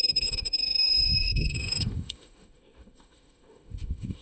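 Metal detecting pinpointer sounding a steady high-pitched alert tone as it is probed through loose dirt in the hole, signalling metal close by. The tone runs over the scrape and crunch of soil and cuts off about two seconds in. Scattered scrapes of dirt follow.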